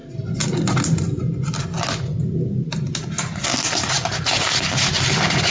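Paper envelopes and cash being handled: rustling and crinkling with scattered light ticks and taps, busier in the second half.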